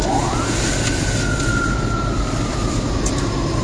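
Steady low rumble of dense, slow-moving road traffic heard from inside a car. A faint whining tone rises about half a second in, then slowly falls.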